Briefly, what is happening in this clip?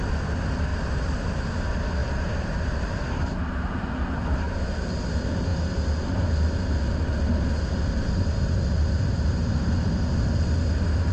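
Racing riverboat's outboard motor running steadily at speed, heard from aboard the boat with the rush of wind and water.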